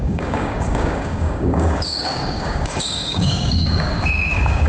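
Table tennis rally: the ball clicking sharply off bats and table in an irregular series, with high squeaks of shoes on the hall floor from about two seconds in and low thuds of players' footwork.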